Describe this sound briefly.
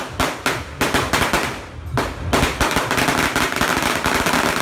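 Firecrackers going off.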